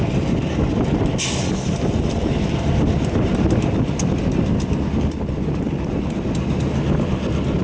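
EMD SD38-series six-axle diesel locomotives, a B&LE SD38AC and an EJE SD38-2 with non-turbocharged 16-cylinder 645 engines, rolling past with a steady low engine rumble and many light clicks of wheels over the rails. A short hiss comes about one and a half seconds in.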